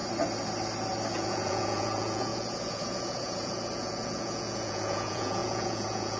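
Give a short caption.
Diesel engines of a JCB 3DX backhoe loader and a New Holland tractor running steadily while the backhoe loads soil into the tractor's trailer.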